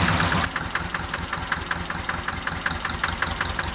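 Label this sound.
tractor engine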